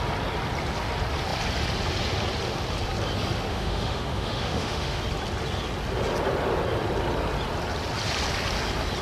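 Steady wind and water noise at a harbour shore, with a few faint high chirps about halfway through.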